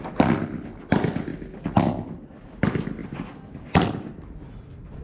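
Padel rally: sharp pops of the ball off padel rackets and the court, five strikes about a second apart, the loudest about three and a half seconds in as the near player hits a forehand.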